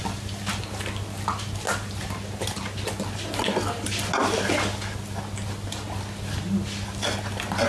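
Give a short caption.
Alaskan malamute eating cream from a spoon and a hand: scattered wet mouth smacks and licks with a few sharper clacks.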